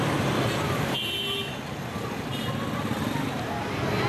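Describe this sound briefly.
Dense motorbike and scooter traffic crawling through a crowded street: many small engines running together, with short horn beeps several times and people's voices in the crowd.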